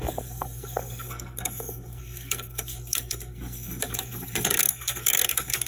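Sharp clicks and taps of fingernails and fingers against the plastic frame and glass strip of an Epson L6270's opened automatic document feeder, with a dense cluster of taps and brief scrapes near the end.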